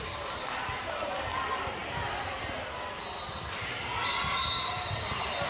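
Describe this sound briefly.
Volleyballs bouncing and thudding on a hard gym floor, with shrill referee whistles blowing now and then and many voices of players and spectators, all echoing in a large indoor sports hall.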